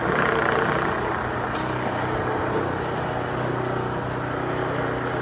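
Walk-behind snow blower running steadily as it clears a snowy walkway, a constant engine hum.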